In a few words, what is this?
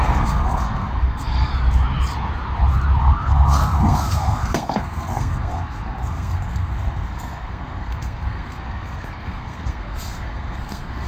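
training weapons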